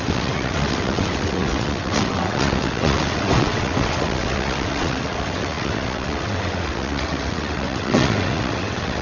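Loaded autorack cars of a long freight train rolling past: a steady rumble of steel wheels on the rails, broken by a few sharp knocks, the loudest about three and a half and eight seconds in.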